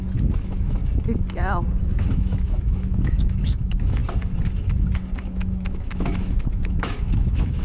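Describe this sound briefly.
Pony in harness trotting with a light two-wheeled cart over a grass track: hoofbeats under a steady low rumble from the wheels, with frequent clicks and knocks from the cart and harness.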